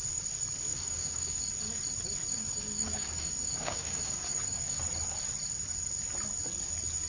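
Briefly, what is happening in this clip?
A steady, high-pitched chorus of insects in the vegetation, with a faster pulsing trill just beneath it. Faint splashing comes from people wading in the shallow water.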